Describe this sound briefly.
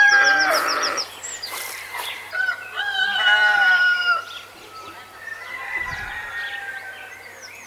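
Roosters crowing again and again, about five long crows, with clucking and short rapid high trills between.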